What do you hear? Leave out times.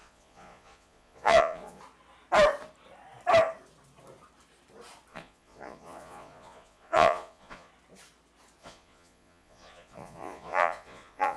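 Dogs barking while they wrestle in rough play: short, sharp barks come at irregular intervals, often two or three in quick succession, with quieter sounds in between.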